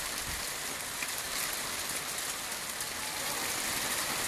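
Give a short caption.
Hail pelting a wooden deck: a dense, steady patter of many small ice pellets clicking on the boards.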